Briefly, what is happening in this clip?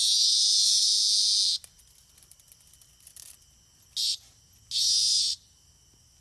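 An insect buzzing loudly in high-pitched bursts.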